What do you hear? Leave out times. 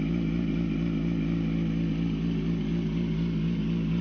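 Kawasaki ZX-25R's 250 cc inline-four started cold through a DX Generation GPR aftermarket exhaust: the starter turns briefly.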